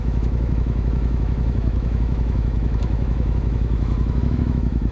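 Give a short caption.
Yamaha Ténéré 700's parallel-twin engine running as the bike rolls slowly.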